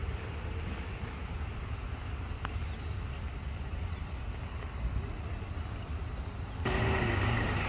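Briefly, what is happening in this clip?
Road traffic: a low steady rumble.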